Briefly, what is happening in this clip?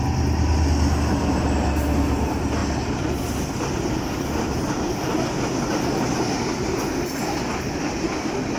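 Diesel locomotive hauling a freight train passes at speed.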